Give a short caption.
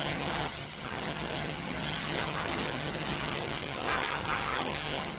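High-pressure water spray washing a car's alloy wheel and tyre.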